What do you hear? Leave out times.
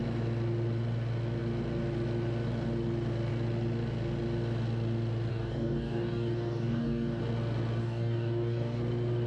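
2018 Scag V-Ride II stand-on mower running steadily while cutting grass, its engine holding an even, unchanging pitch.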